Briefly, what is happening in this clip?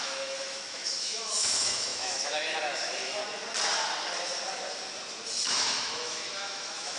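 Repeated box-jump landings.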